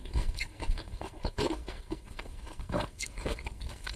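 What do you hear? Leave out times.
Close-miked chewing and biting of a rice meal eaten by hand, with many sharp, irregular clicks from the mouth and food.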